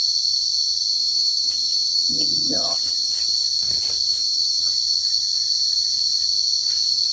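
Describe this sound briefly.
A steady, high-pitched chorus of forest insects droning without a break. Faint rustles of footsteps in dry leaf litter come now and then.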